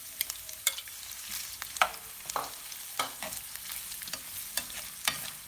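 Freshly added pork pieces frying with onions in hot oil in a black frying pan: a steady sizzle under irregular scrapes and knocks as a spoon stirs them against the pan, the loudest knock about two seconds in.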